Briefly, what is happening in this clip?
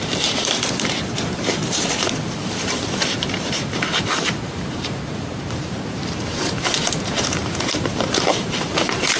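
Origami paper being folded and creased by hand: irregular rustling and crinkling with many short, sharp crackles as flaps are pressed flat.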